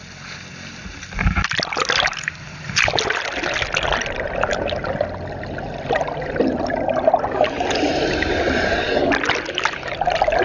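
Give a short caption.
Water rushing and gurgling around an underwater camera, with many small clicks and splashes.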